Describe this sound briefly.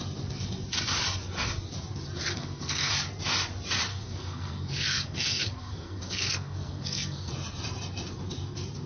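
Hands crumbling and crushing dry sand-cement chunks: irregular gritty crunches, with grains rubbing and trickling onto a bed of loose powder.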